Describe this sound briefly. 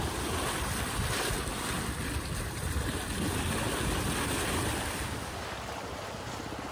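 Sailboat hull moving through the water, its bow wave rushing and splashing along the side, with wind on the microphone.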